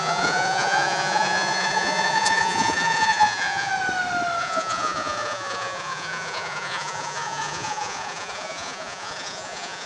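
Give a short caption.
Fire engine siren giving one long wail.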